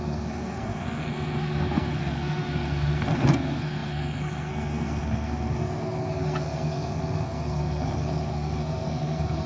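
Mini excavator's diesel engine running steadily, with a single sharp clank about three seconds in.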